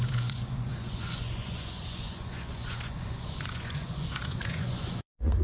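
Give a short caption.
Aerosol spray paint can hissing in long sprays with short breaks between them.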